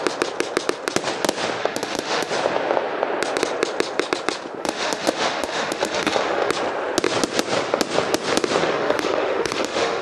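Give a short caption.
Evolution Fireworks Britannia 108-shot compound firework cake (25 mm and 30 mm tubes) firing.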